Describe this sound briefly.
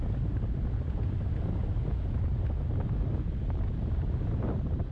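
Wind buffeting an action camera's microphone on a fast road-bike descent: a steady low rumble that covers everything else.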